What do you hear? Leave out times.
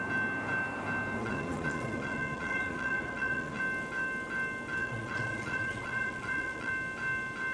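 General Signals Type 2 railway level-crossing bell ringing to warn of an approaching train.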